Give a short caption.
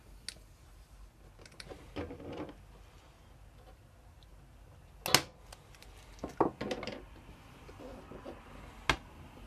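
Handling noise from taping metal magnetic knife-rack strips on a plastic cutting board: a handful of sharp clicks and taps as the strips and scissors are handled and set down, with soft rustling and rubbing between as the tape is pressed on.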